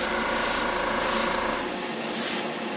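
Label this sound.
airbrush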